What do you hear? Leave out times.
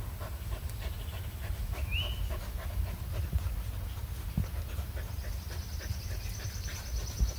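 A mother dog and her puppy panting as they play-wrestle.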